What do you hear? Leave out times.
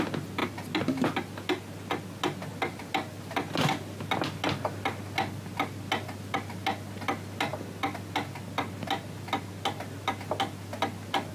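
Pendulum movement of an 1800s mantel alarm clock ticking steadily and evenly as it runs and keeps time.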